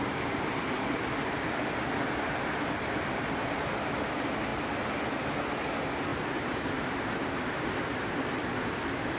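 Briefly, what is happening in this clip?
Heavy rain pouring down steadily: a dense, even hiss of falling water.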